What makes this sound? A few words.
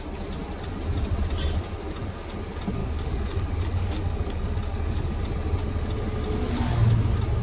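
truck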